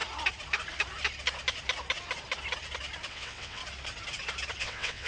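Black-crowned night heron nestlings calling at the nest: a rapid run of dry clicks, about five a second, over a steady low hum.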